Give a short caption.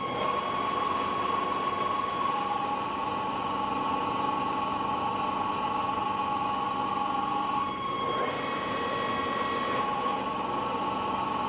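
WMW DLZ 630 centre lathe running, its headstock gears and spindle turning the three-jaw chuck with a steady whine of several tones. The tones change a few times.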